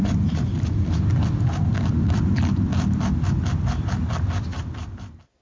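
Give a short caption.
Lop-eared pet rabbit chewing a stalk of celery: rapid, crisp crunching clicks with a few louder crunches as it bites, over a low steady rumble.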